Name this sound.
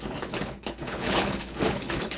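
plastic bag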